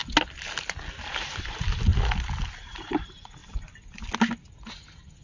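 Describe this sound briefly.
Close handling noises: scattered clicks and knocks with rustling, as a plastic bucket and a plastic food container are set down and handled among dry, trampled water hyacinth stalks.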